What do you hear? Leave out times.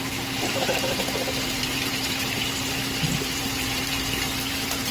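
Steady running water with a constant low pump hum, from a backyard pond water feature.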